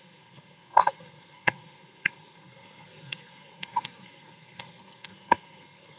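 Sparse, irregular light clicks at a computer keyboard and mouse, about ten over several seconds, the sharpest about a second in.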